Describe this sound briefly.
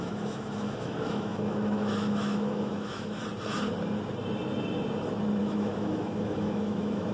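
Steady low background hum and hiss.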